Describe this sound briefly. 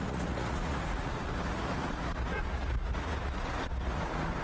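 Steady city street traffic: cars passing along a busy road, a continuous rushing noise with low engine hum.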